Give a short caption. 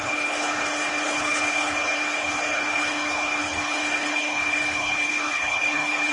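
CNC gantry router's high-speed spindle running with a steady high whine while a small end mill cuts an aluminium plate, a continuous rough cutting hiss under it.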